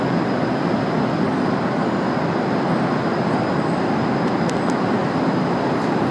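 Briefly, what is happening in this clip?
Steady roar of Manhattan street traffic heard from high above the avenue: an even, blended din with no single vehicle standing out.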